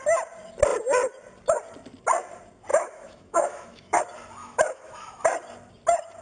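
White Swiss Shepherd dog barking repeatedly, about two barks a second, while harnessed and held waiting to start a bikejoring run.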